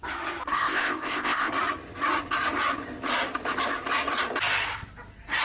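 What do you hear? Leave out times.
Streams of milk squirting from a cow's teats into a plastic bucket as the cow is milked by hand, one hissing swish per squeeze. The strokes come in a quick run.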